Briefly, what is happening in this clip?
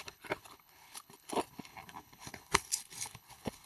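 Blister packaging of a die-cast toy car being torn open by hand close to the microphone: the card backing ripping and the clear plastic blister crinkling and snapping in irregular crackles.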